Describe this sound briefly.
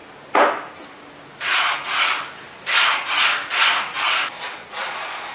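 Wooden runner strip rubbing back and forth along the table saw's steel miter slot in a series of short scraping strokes, as it is fitted to the slot. A couple of sharp knocks of wood on the metal table come in between.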